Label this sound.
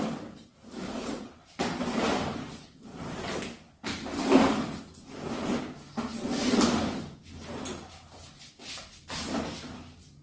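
mop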